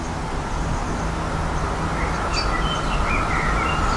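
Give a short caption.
Small birds chirping over a steady low rumble, while an approaching electric passenger train grows slowly louder.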